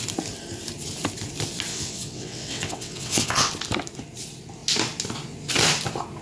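Thin plastic packet crinkling and rustling as powder is poured from it into a ceramic mug, with scattered light clicks and one sharper click about five and a half seconds in.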